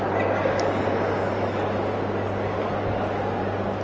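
Steady din of a large, echoing hall: indistinct visitors' voices blurred together, over a constant low hum.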